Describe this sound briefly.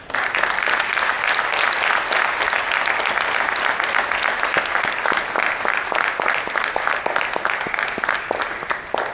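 Audience applauding.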